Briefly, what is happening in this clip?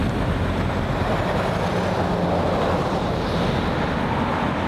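Steady road traffic, lorries and cars driving past on a roundabout.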